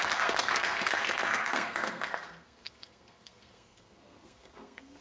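Audience applauding, the clapping dying away about two and a half seconds in. After that the hall is quiet, with a few faint knocks.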